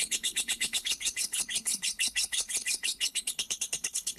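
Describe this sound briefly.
Lovebird 'ngekek'.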